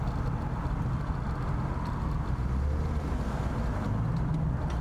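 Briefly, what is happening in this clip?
Steady engine and road noise heard from inside a vehicle's cabin as it rolls slowly in stop-and-go highway traffic.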